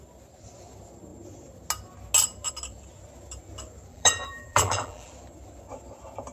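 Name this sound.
spoon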